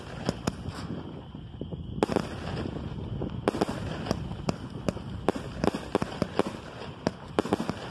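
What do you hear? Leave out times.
19-shot consumer firework cake firing a string of shots.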